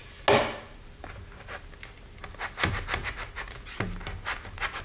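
Hands working masking tape around a rocket's nose cone and rubbing it down: a single loud sharp snap about half a second in, the loudest sound, then a run of small irregular rubbing and scraping sounds with a sharper knock a little later.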